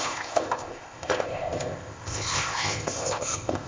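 Wire mesh strainer clinking and scraping against a metal saucepan while boiled potato chunks are scooped out of the cooking water, with water sloshing and dripping. There are several sharp clinks between stretches of splashing.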